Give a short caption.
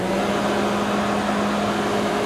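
Panasonic Genius inverter microwave oven.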